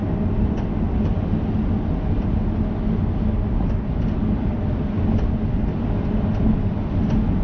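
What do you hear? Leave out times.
Steady engine and road noise of a moving car.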